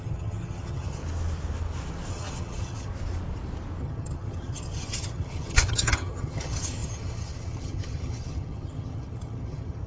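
Engine oil dipstick being wiped with a paper towel and slid back into its metal tube to check the oil level after a refill, with a few sharp clicks about five and a half seconds in, then rustling as it is drawn out again.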